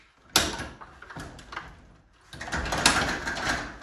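Metal hardware of a garage door opener's door arm and trolley being handled: a sharp knock about half a second in, then a longer stretch of sliding, rattling metal noise in the second half.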